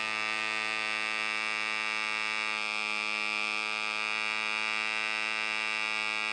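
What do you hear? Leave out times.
Red Fin .049 model diesel, a tiny two-stroke compression-ignition engine, running flat out on a test stand with its propeller spinning: a steady high-pitched buzz that holds its speed with only slight drift in pitch.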